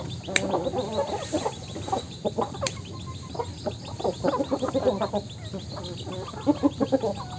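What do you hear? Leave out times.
A flock of hens and roosters clucking and calling as they forage.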